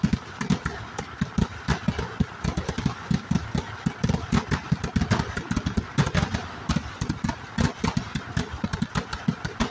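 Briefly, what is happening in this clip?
Eeduvedi firework barrage.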